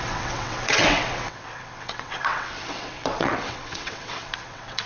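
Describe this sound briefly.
Handling noises of a plastic food dehydrator base being worked on at a bench.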